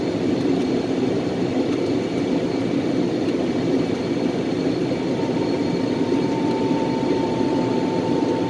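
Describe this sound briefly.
Steady drone of a light aircraft's engine and airflow heard inside the cabin on final approach.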